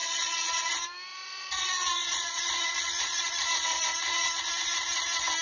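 Cordless rotary tool whining at high speed, its small bit grinding against the painted pressed steel of a vintage Tonka toy truck part with a hissing scrape. About a second in, the grinding hiss drops away for about half a second and the whine rises slightly, then the bit bites again.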